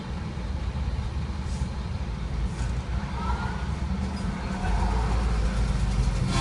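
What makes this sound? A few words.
vehicle engine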